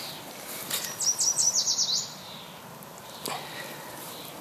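A bird calling: a quick run of about seven short, high, falling chirps lasting about a second, over faint outdoor ambience, with a single soft click a little later.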